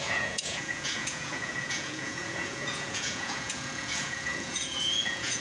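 Large spherical roller bearing being turned and swivelled by hand: its steel rollers and brass cage rattle and click against the races in an irregular metallic clatter, over a faint steady background tone.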